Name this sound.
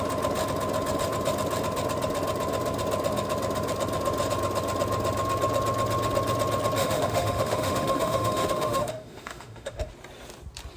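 sewing machine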